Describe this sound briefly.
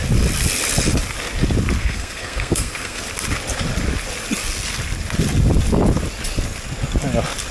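Mountain bike riding over a dirt trail, heard as wind buffeting the camera microphone together with rolling trail noise, surging unevenly in gusts.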